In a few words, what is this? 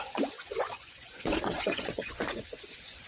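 water splashing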